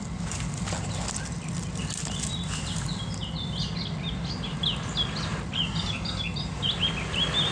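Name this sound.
bird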